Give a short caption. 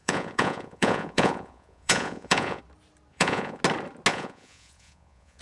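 A cleaver chopping lemongrass stalks on a thick round wooden chopping block.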